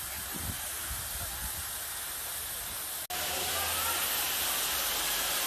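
Steady hiss and splash of water pouring down from a fountain onto rocks, with a brief dropout about three seconds in, after which the noise is louder and distant voices are heard.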